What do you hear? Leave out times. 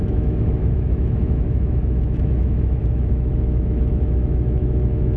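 Tétras ultralight aircraft's engine and propeller running steadily in level cruise, heard from inside the cockpit as a low hum with several unchanging tones.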